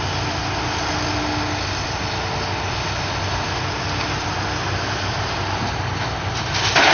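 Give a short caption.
Hydraulic excavator's diesel engine running steadily.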